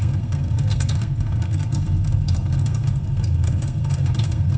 Sound effects > Objects / House appliances
Water dripping into the sink recorded with contact and seismic microphone
Water dripping into the sink recorded with a mix of contact and seismic sensors.